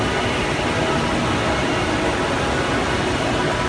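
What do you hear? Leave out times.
Steady, even background hiss with a faint hum, unchanging throughout, as from air handling or running water-display machinery in a large hall.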